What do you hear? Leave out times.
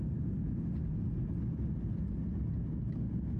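Cabin noise of a Boeing 737-800 rolling down the runway for takeoff: a steady deep roar of its CFM56 turbofans at high thrust mixed with runway rumble.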